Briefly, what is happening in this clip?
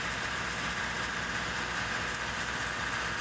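Diesel locomotive engine idling: a steady low hum under a loud, even hiss.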